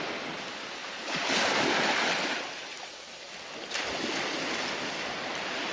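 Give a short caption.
Sea waves breaking on the beach.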